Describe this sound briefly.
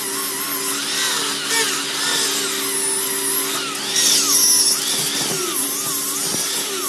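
Milwaukee right-angle die grinder with a small 2-inch wheel grinding the steel face around a link's bore, a continuous high whine whose pitch wavers as the wheel is pressed on and eased off. It is dressing down high spots and scratches on the face.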